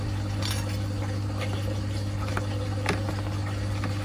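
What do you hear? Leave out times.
Aquarium water bubbling over the steady low hum of a tank pump, with a few short clicks, the sharpest one late on.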